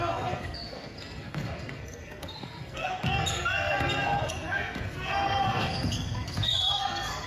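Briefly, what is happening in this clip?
Basketball game on a hardwood gym floor: the ball bouncing during dribbling, with players' and spectators' indistinct voices calling out, echoing in a large hall.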